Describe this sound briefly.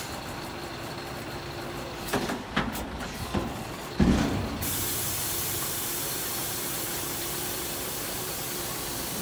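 2011 Scania P360 tipper truck running, with a steady hydraulic whine as the dump body is raised.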